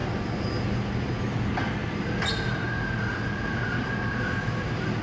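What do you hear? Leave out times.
Automatic bakery loading station running with a steady mechanical hum.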